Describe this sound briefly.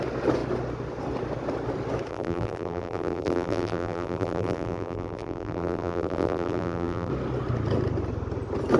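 Small motorcycle engine running at low road speed with a steady low hum.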